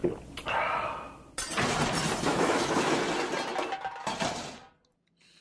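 A loud crash of falling, shattering glass lasting about three seconds, starting about one and a half seconds in, after a few clinks and knocks.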